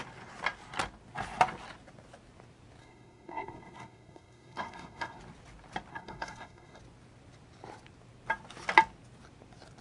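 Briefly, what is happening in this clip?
Hands handling paper and journaling supplies: irregular taps, rustles and short scraping rubs that come in clusters, with quieter pauses between them.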